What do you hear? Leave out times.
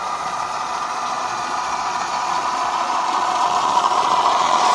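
Recorded EMD 8-645 diesel engine sound from a DCC sound decoder, playing through the small speaker of a model Irish Rail 181 class locomotive.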